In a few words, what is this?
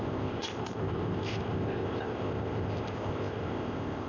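machine hum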